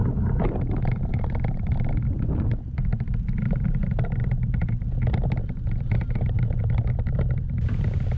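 Loud wind rumble on the microphone and tyre noise from a mountain bike riding along rough asphalt, with frequent small rattling knocks as the bike and camera mount shake.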